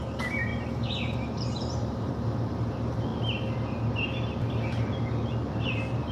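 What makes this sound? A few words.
bird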